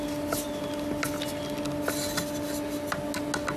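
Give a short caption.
Irregular clicks and taps of a screwdriver and screws against a hard drive's sheet-metal mounting plate as new rubber grommet isolators are pressed in and screwed down, with a few sharper knocks, over a steady low hum.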